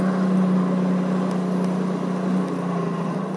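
Motor scooter engine running steadily while the scooter is ridden, easing off slightly a little after halfway through.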